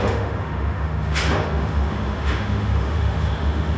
Stuyvesant Cove, New York, NY, USA - Stuyvesant Cove
Creaking sounds from the buoyant platform.
United States, 17 February 2022, ~10:00